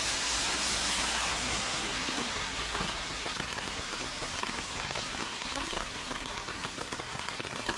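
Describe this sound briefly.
Heavy rain pouring down steadily, a dense, even patter of drops.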